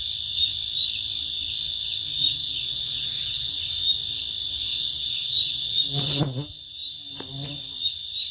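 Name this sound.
cricket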